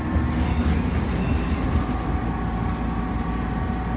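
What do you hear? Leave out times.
Diesel railbus heard from its driver's cab while running along a branch line: a steady engine drone.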